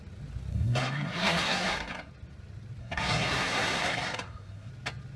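Off-road 4x4's engine revving up twice, each time rising in pitch for about a second, as its tyres spin and scrabble in loose dirt on a steep ledge; the engine runs low in between. A single sharp click near the end.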